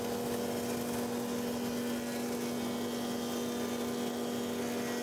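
Thickness planer running with its dust extractor as a board feeds through the cutter head: a steady machine drone with a strong hum.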